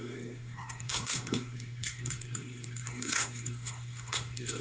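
Boiled seafood shells cracking and clicking as they are pulled apart by hand: a few sharp cracks, loudest about a second in and just past three seconds, over a steady low hum.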